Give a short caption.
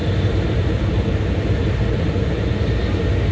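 Steady rumble and rush of an N700-series Shinkansen running at speed, heard from inside the passenger cabin, with a faint steady high whine above it.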